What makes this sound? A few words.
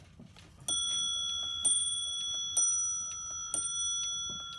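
clock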